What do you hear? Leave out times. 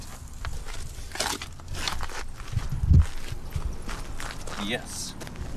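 Junk being handled by hand: scattered light knocks and clicks of metal and plastic.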